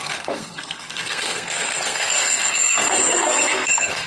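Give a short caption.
Plastic packet of metal screws, nuts and bolts crinkling as it is torn open.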